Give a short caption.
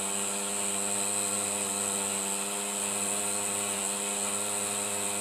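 Hand-built miniature steam engine running fast and steadily: a high mechanical buzz with a steady hiss above it. It is warmed up and running without a load. Its pitch dips briefly a couple of times.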